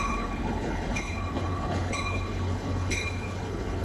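MBTA commuter train's diesel locomotive pulling into a station platform with its engine rumbling steadily. A bell rings about once a second.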